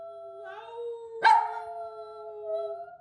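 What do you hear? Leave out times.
Small chihuahua-type dog howling.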